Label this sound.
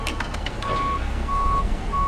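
garbage truck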